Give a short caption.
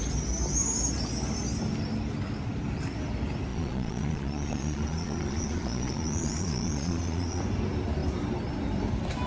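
Steady low engine rumble.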